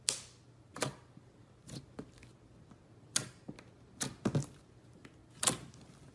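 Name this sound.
slime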